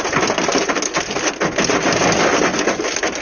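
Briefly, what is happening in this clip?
Heavy rain mixed with hail falling on a car's roof and windscreen, heard from inside the car as a dense, steady hiss and patter.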